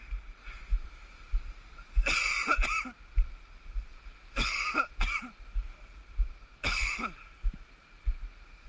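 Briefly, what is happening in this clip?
Person sliding down a water-covered granite slab.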